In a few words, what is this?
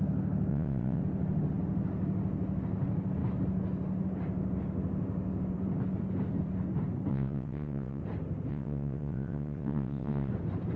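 diesel locomotive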